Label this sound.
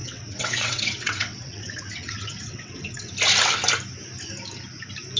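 pouring water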